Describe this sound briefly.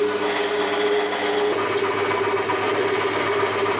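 Wood lathe motor running with a steady hum while a chisel cuts into the spinning wooden spindle, shavings coming off with a rough scraping noise that changes as the tool bites.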